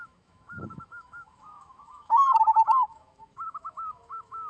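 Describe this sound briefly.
Zebra dove (perkutut) singing.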